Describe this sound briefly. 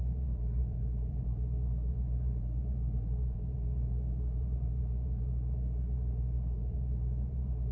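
Refrigerator compressor humming steadily, picked up from inside the closed fridge.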